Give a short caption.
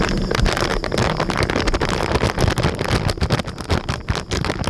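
Plastic spice sachet crinkling and rustling as curry powder is poured from it into a bowl.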